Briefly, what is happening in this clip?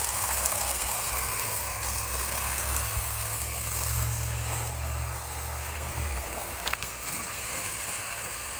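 A few crunching steps on gravel.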